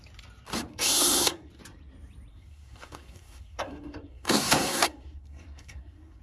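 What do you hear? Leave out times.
A DeWalt cordless drill spins out the sheet-metal screws holding the condenser's top cover, in two short whirring bursts.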